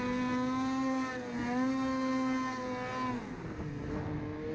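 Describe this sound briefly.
Snowmobile engine running hard at high revs with a wavering pitch.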